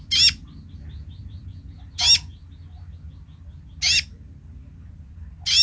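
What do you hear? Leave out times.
Male Van Hasselt's sunbird (kolibri ninja) giving its basic call.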